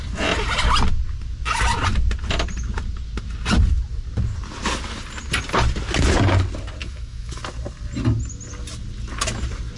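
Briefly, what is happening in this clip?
Gear being loaded into a Jeep's cab: a backpack and a fabric bag rustling as they are handled, with several dull thumps and knocks as they are set on the seat and against the vehicle.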